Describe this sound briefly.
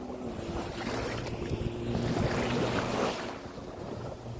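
Small sea waves washing onto a sandy beach.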